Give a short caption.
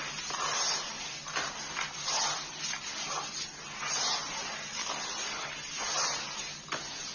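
Hands squeezing and kneading wet red dirt in water: gritty, squelching squishes coming in quick irregular bursts.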